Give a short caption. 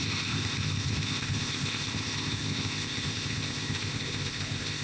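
A small engine running steadily at one constant speed, with no change in pitch or level.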